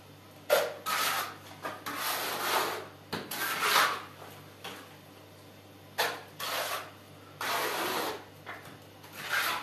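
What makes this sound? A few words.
plastering trowel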